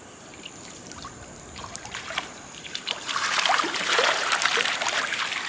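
Water splashing and streaming off a mesh yabby net as it is hauled by its rope out of a dam. The splashing starts about two and a half seconds in and carries on as the net comes up dripping.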